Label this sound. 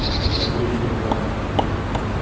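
garden ambience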